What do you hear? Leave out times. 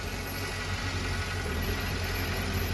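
Heavy-equipment diesel engine running steadily at an even speed.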